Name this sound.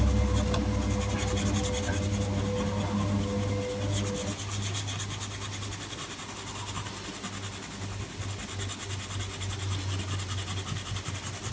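pencil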